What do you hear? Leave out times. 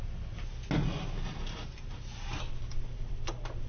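Kitchen handling sounds: scattered clicks and knocks as a saucepan, the fridge and containers are handled.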